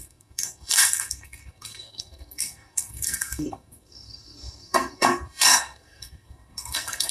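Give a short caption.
Eggs tapped on the rim of a glass bowl to crack them.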